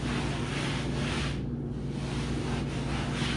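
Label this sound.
sponge scrubbing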